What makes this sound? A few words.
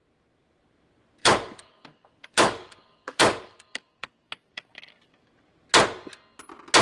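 pistol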